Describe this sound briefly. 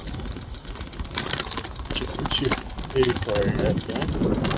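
Phone in a loose bicycle handlebar mount rattling and knocking over bumps while riding, over a constant low rumble. Sharp knocks come now and then.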